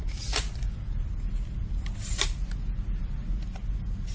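Zomei Z818 tripod's twist-lock leg sections being loosened by hand, giving three sharp clicks roughly two seconds apart, over a steady low rumble.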